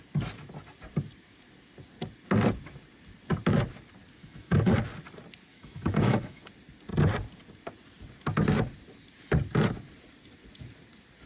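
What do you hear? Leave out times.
Chef's knife chopping sweet potato on a plastic cutting board.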